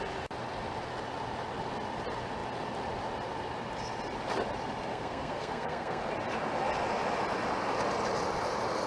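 Steady running noise of a Honda Vario 125 scooter being ridden along a wet road: engine hum mixed with tyre and wind noise. It grows a little louder near the end.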